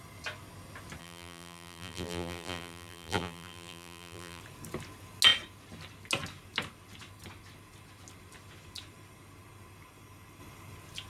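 Water poured from a glass into a frying pan of vegetables, with scattered sharp clinks and taps of glass and pan; the loudest clink comes about five seconds in.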